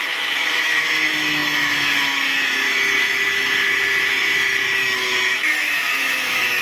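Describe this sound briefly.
A sharp knock.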